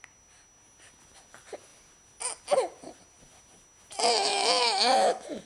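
Baby vocalizing: a few short babbling sounds about two and a half seconds in, then a loud squeal lasting about a second, its pitch wavering up and down.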